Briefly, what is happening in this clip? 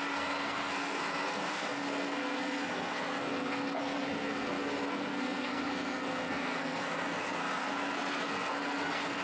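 Heavy hydraulic scrap-handling machinery running steadily: a constant droning hum under a wash of mechanical noise, with no break or change.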